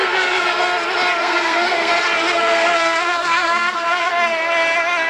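Racing powerboat's engine running flat out at speed: a steady, high engine note whose pitch wavers only slightly.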